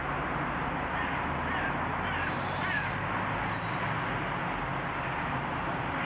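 A steady loud rushing noise, with a few short harsh bird-like calls about one and a half to two and a half seconds in.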